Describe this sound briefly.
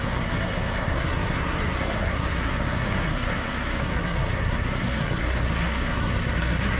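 Steel sawmill parts clanking and clicking as the support legs are raised and latched, over a low engine hum.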